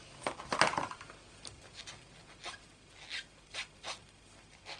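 Scattered light taps and rustles of paper-crafting supplies being handled on a desk: a burst of clicks in the first second, then a few more spaced ones.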